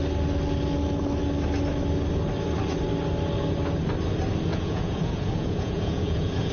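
Narrow-gauge passenger train running steadily, heard from on board: a continuous low rolling rumble of wheels on track, with a few faint clicks from rail joints.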